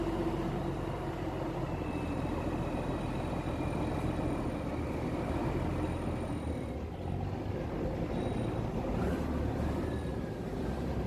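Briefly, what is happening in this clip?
River cargo boat's engine running steadily.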